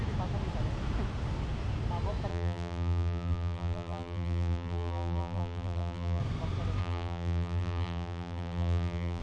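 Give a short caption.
Steady low engine rumble of vehicles and the ship, with indistinct voices of people talking on and off over it.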